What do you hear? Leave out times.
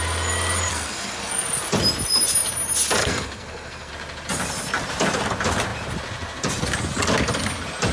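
Garbage truck collecting wheeled carts.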